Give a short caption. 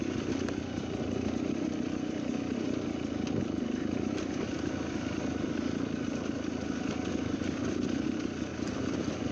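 Dirt bike engine running as the bike is ridden over a rough trail.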